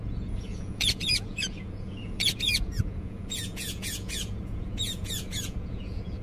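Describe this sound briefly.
Indian ringneck parrot squawking in about six quick bursts of several high calls each.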